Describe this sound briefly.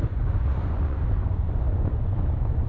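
Honda Grom's small single-cylinder engine running as the motorcycle rides along, mixed with low wind rumble on the camera's built-in microphone.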